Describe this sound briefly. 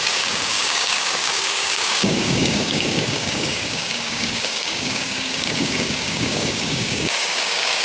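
Spicy stir-fry of instant noodles, seafood, pork intestines and kimchi sizzling and crackling in an oiled foil tray.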